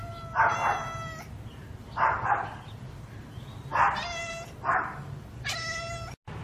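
A cat meowing about five times in short, high calls, some clear and some rougher, as it watches birds it cannot reach.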